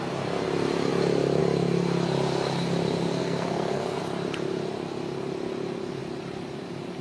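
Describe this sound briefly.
A motor vehicle engine running steadily in the background.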